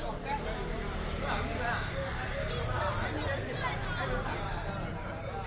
A lot of people are at the entrance to the park, Drinking and chatting, Binaural recordings, Sony PCM D100+ Soundman OKM II